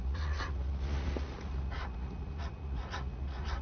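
Felt-tip marker drawing and writing in a series of short strokes on a white surface, over a steady low hum.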